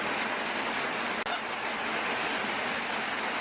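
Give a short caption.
Steady, loud rushing noise with no breaks or rhythm.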